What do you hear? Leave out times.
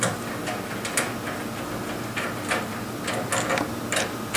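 Irregular small metallic clicks and taps of a 3 mm Allen key working the screws of a flying lead clamp, over a faint steady hum.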